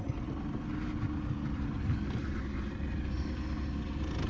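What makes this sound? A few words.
outboard motor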